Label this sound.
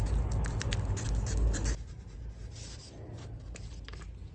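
stir stick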